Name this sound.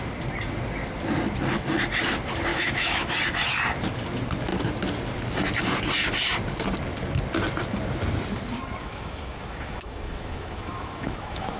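dog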